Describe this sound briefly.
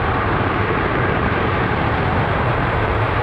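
LE-9 liquid-hydrogen/liquid-oxygen rocket engine firing steadily during a ground test: a loud, even noise with no breaks.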